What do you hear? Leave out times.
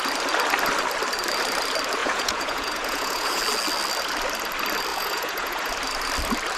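Steady rush of flowing stream water, even and unbroken.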